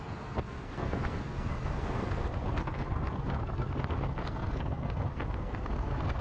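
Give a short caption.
Suzuki 200 hp outboard driving a boat at speed, its steady engine hum mixed with heavy wind noise on the microphone and rushing water.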